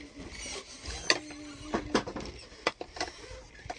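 Aluminium cooking pot and its lid clinking and knocking against each other and the metal gas stove as the lid is fitted and the pot shifted: a scattered run of sharp clicks and knocks, the loudest about a second in.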